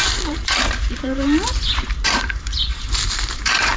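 Steel spade digging into dry, gravelly soil: several short scraping strokes as the blade is driven in and earth is shovelled aside. A voice is briefly heard about a second in.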